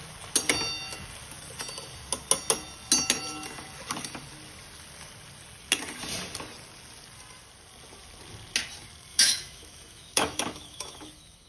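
A metal skimmer and a wire spider strainer clink and scrape against each other and the rim of a steel kadhai as fried cashews are lifted out of hot oil. The taps are irregular, some ring briefly, and the loudest come near the end.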